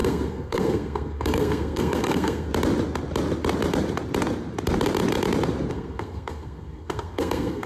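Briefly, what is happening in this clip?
Fireworks display: a dense, rapid run of sharp cracks and bangs, the crackle of bursting shells.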